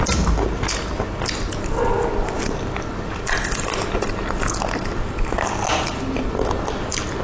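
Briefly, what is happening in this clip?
Close eating sounds: a person chewing and biting a curried chicken leg piece eaten by hand, with many small wet clicks and smacks scattered throughout.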